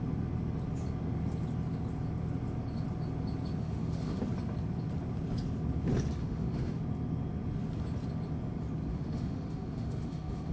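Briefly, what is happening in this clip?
Cummins ISL9 straight-six diesel engine of a 2009 NABI 416 transit bus running steadily, heard from inside the bus.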